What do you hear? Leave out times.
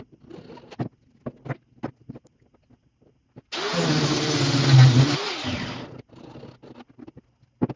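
Angle grinder cutting 45-degree grooves into the edges of polypropylene sheet.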